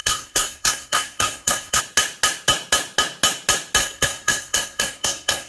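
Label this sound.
hammer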